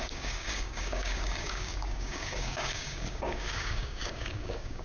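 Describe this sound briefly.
Handling sounds as food is picked up.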